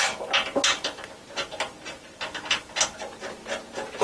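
Irregular light metallic clicks and taps from hand-fitting a gear-train bearing housing into a metal shaper's cast body and starting its screws. There are two sharper clicks in the first second, then softer ticks every half second or so.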